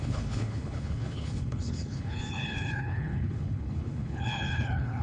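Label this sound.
cat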